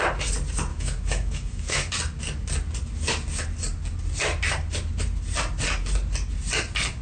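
Tarot cards being shuffled by hand in an overhand shuffle: a quick, uneven run of light card slaps and flicks, about three to four a second, as small packets drop from one hand onto the deck.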